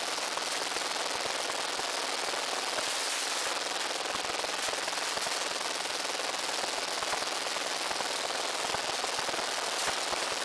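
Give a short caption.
Small engine driving a rebar bending machine, running steadily with a fast, even beat.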